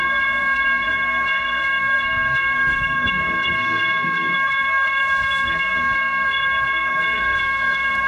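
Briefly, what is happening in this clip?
A grade-crossing warning bell rings steadily while a diesel locomotive running light rumbles closer.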